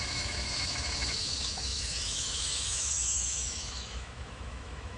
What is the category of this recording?
Sound effects > Other mechanisms, engines, machines